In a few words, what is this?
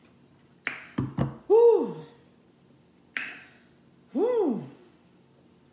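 burp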